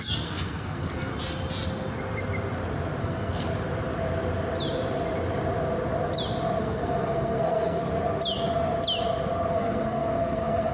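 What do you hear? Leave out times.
Birds calling in short, sharp falling chirps, several times and some in quick pairs, over a steady distant city hum.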